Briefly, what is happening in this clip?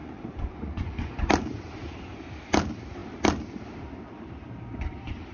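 Aerial firework shells bursting overhead.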